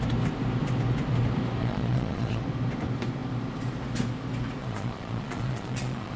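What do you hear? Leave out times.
Scattered clicks and metallic knocks of parts being handled at a Follett ice machine's auger bearing housing and shaft.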